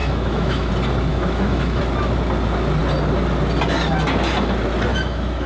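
1986 Liebherr R942HD excavator's Deutz diesel engine running steadily as the machine tracks off the semi trailer onto the road, with clanks from the steel tracks and trailer deck, a cluster of them about four seconds in.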